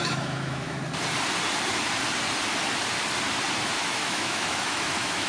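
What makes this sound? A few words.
rain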